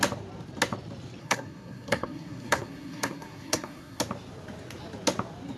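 A heavy fish-cutting knife chopping a fish loin into chunks, each stroke ending in a sharp knock on the wooden log chopping block. The strokes come in a steady rhythm, about a dozen of them at roughly two a second.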